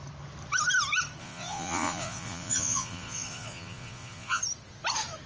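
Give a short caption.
Labradoodle puppies yipping and whining in play.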